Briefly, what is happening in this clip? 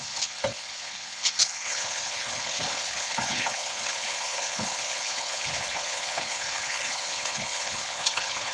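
Minced meat frying in hot oil in a frying pan, sizzling steadily.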